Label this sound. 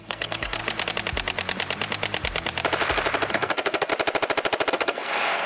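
machine gun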